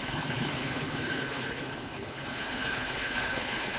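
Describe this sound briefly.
Scania R truck's diesel engine idling steadily.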